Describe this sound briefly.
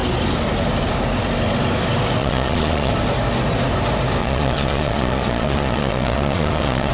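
Massey Ferguson 86 combine harvester running steadily, its engine and threshing machinery heard from the open driver's seat.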